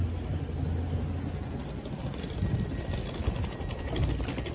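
Steady low hum of a stopped Stadler electric train's on-board equipment while it stands at the platform.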